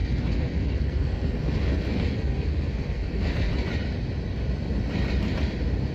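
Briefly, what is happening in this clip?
Freight cars of a long CN train rolling past: a steady rumble of steel wheels on rail, with a repeated clickety-clack as the wheels cross rail joints.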